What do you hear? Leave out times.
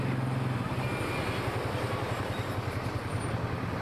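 Fire-truck engines running as the trucks roll slowly past.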